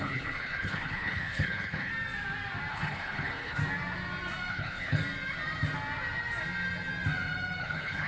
National Taiwan Museum, Taipei - temple festivals
Traditional temple festivals, Through a variety of traditional performing teams, Gods into the ceremony venue, Binaural recordings, Zoom H6+ Soundman OKM II
Zhongzheng District, 博物館, November 2013